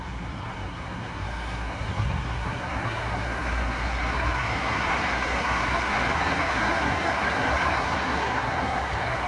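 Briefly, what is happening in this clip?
Hitachi-built Red Line electric commuter train running past on an elevated concrete viaduct.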